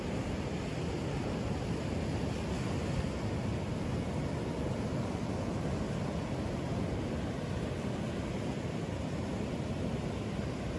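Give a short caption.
Ocean surf washing steadily on a sandy beach, mixed with wind on the microphone, an even noise that is strongest in the low end and never breaks.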